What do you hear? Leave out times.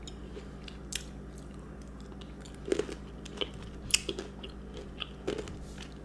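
Close-miked eating of a chocolate chip cookie with iced milk: chewing with scattered sharp crunches and clicks, over a steady low hum.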